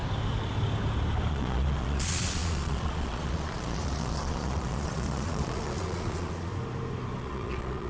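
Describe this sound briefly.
City street traffic: a steady low engine rumble from passing or idling vehicles.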